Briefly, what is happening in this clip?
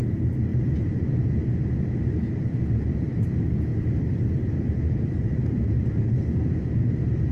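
Steady cabin roar of an Airbus A330-900neo on approach, from its Rolls-Royce Trent 7000 engines and the airflow past the fuselage, heard at a window seat by the wing. A faint high steady whine sits over the roar.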